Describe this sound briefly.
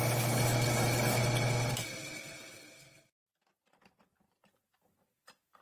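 Benchtop drill press spinning a wire wheel while a small steel part is held against it: a steady low motor hum under the hiss and scratch of the wire brushing.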